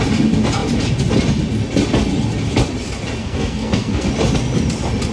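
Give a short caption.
A Humsafar Express passenger coach running, heard from on board. There is a continuous low rumble, with the wheels clicking sharply and irregularly over the rail joints as the train approaches the station.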